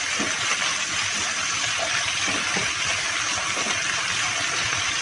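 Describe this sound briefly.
Cut okra frying in hot oil in a nonstick kadai.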